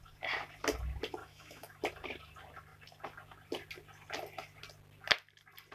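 Slime being kneaded and squeezed by hand: irregular wet squishing with sticky clicks and pops, one sharp smack about five seconds in.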